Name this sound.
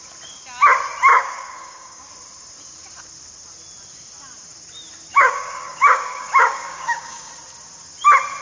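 dog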